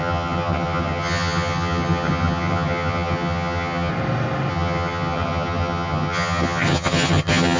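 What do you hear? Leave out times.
Steady hum.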